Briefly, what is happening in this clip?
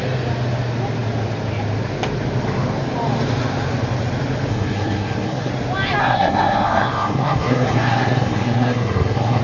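Busy street traffic, a steady mix of vehicle engines and passing motorbikes.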